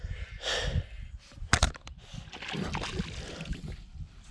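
Water sloshing against a kayak, with a couple of sharp knocks just under two seconds in as gear is handled on board.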